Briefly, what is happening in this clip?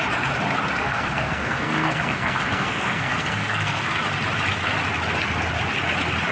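Steady splashing of decorative fountain jets.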